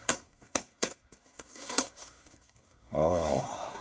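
Cardboard shipping box being torn open by hand: a few sharp rips and clicks of tape and cardboard, then about three seconds in a louder creaking scrape as the flaps are pulled back.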